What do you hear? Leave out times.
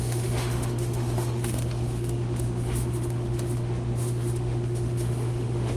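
Rolling paper and ground cannabis rolled between the fingers into a joint: soft, scattered crinkles and small taps of paper. Under it runs a steady low hum.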